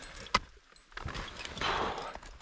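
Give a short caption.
Ice axes and crampons striking into water ice in irregular sharp blows, with metal climbing gear jangling and bursts of scraping between the strikes.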